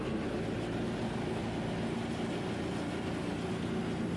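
Viking 130 aircraft engine, a Honda Fit-based four-cylinder, running steadily at about 1,700 rpm with the propeller turning, heard from inside the cockpit. It has just been started cold in sub-freezing weather and is running smoothly at the raised rpm.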